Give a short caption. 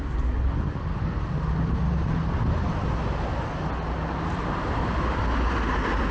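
Road traffic on a city avenue: a steady low rumble of engines.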